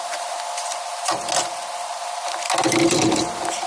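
Metal knocks and clanks from handling a small engine on steel mounting plates: two sharp clicks a little over a second in, then a louder cluster of knocks near the middle, over a steady faint hum.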